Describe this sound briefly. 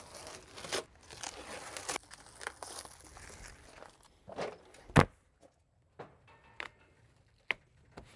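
Door-installation work sounds.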